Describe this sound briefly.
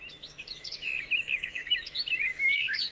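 Many small birds chirping and singing at once, a dense overlapping chorus of quick chirps and warbles.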